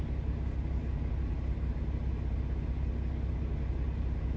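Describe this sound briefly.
Steady low rumble of a semi-truck's diesel engine idling, heard from inside the cab while it stands still in traffic.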